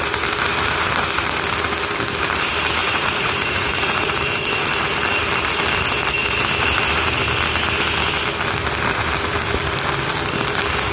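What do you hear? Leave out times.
Electric arc welding a steel barrel hinge onto a steel pipe.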